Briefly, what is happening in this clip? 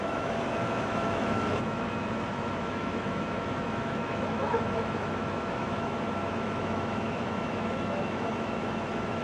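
A steady background hum: constant noise with a few thin high tones held unchanged throughout.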